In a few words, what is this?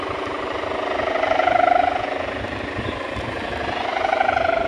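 kite hummer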